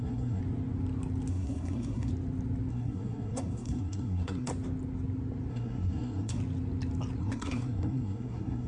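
Close-miked eating of a hard-shell taco, with scattered short, sharp crunches and wet chewing sounds over a steady low hum.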